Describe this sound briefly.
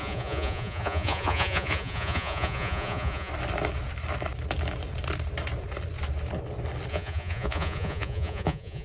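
Hands crushing and crumbling blocks of plain BSN gym chalk topped with dyed Holi powder, making continuous dry crunching and crackling with sharp snaps as pieces break.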